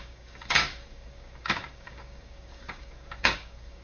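Small steel hardware (washers, nuts and a threaded rod) being handled and set down on a wooden tabletop: five sharp clicks and knocks, the loudest about a second in and near the end.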